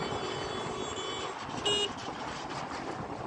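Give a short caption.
Steady wind, engine and road noise of a motorcycle riding along a highway past heavy vehicles, with a vehicle horn sounding.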